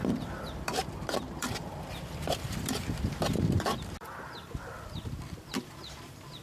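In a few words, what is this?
wok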